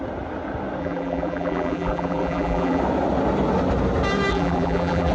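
Snowplow dump truck with front and wing plows approaching, its engine and plow noise growing steadily louder as it nears. There is a short horn toot about three and a half seconds in.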